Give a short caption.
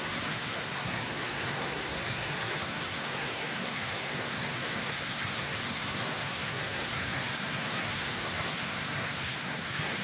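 Steady, even rushing noise that does not change in level.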